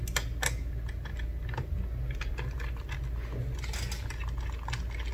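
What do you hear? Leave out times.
Small scattered clicks and taps of a precision screwdriver and tiny screws on a metal SSD mounting bracket as the bracket is screwed to the drive's side, a few a little louder than the rest, over a steady low hum.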